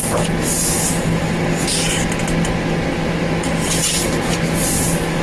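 Thick glossy pages of a bird-plate book being turned by hand: a few short, soft paper rustles and swishes, over a faint steady low hum.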